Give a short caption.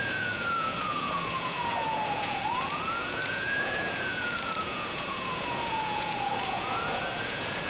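Emergency vehicle siren wailing.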